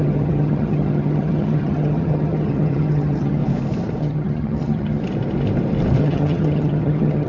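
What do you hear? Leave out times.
Cabin engine and road noise of a Mazda2 on the move.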